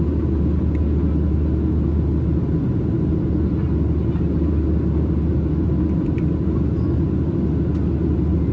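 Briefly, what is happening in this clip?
Cabin noise of a Boeing 737-700 in the climb: its CFM56-7B engines and the airflow make a loud, steady, deep rumble, with a faint steady tone above it.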